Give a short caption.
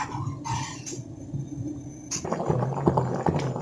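Metal ladle stirring a thick leafy chicken curry in a steel pan, with a handful of separate soft scrapes and sloshes.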